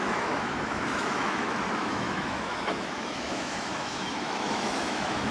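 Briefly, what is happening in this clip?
Street traffic going by: a steady hum of road noise.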